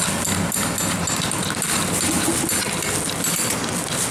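Plastic grass guard of a brush cutter being handled and fitted onto its metal shaft: a run of small clicks, knocks and rattles of plastic against metal.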